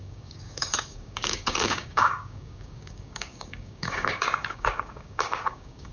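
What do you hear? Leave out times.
Small plastic jars being handled and opened.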